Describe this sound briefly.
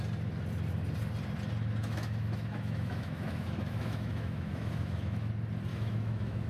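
CSX freight train's hopper cars rolling past, a steady rumble of steel wheels on rail with clickety-clack.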